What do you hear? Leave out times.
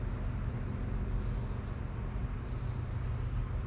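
Steady low mechanical hum, unchanging, with a faint hiss over it.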